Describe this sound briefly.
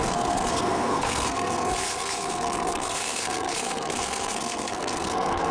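Thin clear plastic bag crinkling in irregular bursts as it is squeezed and turned in the hands.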